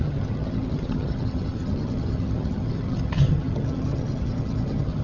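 Stylus scratching back and forth on a tablet screen while shading in an area, over a steady low hum. A single dull thump about three seconds in.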